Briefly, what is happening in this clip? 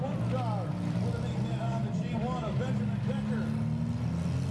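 Several demolition derby compact cars' engines revving hard and rising and falling in pitch as the cars ram each other, with a few sharp crunches of impacts. Voices shout over the engines throughout.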